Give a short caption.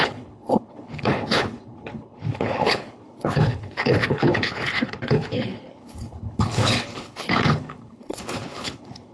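Kitchen clean-up at a countertop: irregular knocks, clatters and scraping as a plastic cutting board and colander are handled and the wet counter is wiped down.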